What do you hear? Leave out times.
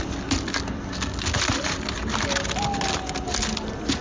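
Mourning doves pecking and shuffling on aluminium foil covering a window ledge: irregular crinkling and sharp taps.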